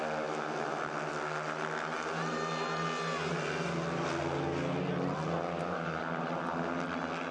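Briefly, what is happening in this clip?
Speedway motorcycles racing: their 500 cc single-cylinder methanol engines run hard, a loud, continuous engine drone that shifts slowly in pitch.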